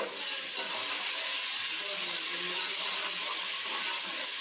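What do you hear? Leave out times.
Onions and ginger-garlic paste frying in hot oil in a pot, sizzling steadily while a spoon stirs, with frequent clicks and scrapes against the pot.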